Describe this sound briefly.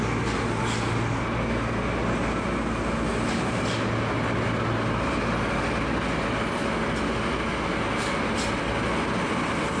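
DD51 diesel-hydraulic locomotive, its twin diesel engines running with a steady drone, passes hauling a train of empty flat wagons.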